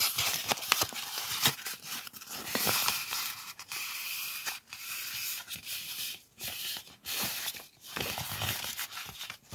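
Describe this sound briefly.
A roll of printed masking tape being unrolled and handled, the tape peeling off the roll with an irregular crackly, tearing sound and paper rustling against the fingers.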